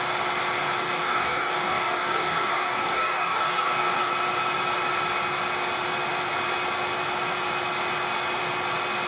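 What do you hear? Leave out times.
Three clicks.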